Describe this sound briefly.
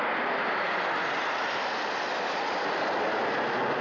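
Nine BAE Hawk T1 jets flying a low formation pass overhead, their jet engines a loud, steady rush.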